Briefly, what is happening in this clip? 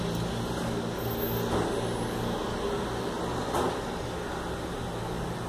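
Steady low mechanical hum of a running motor or fan.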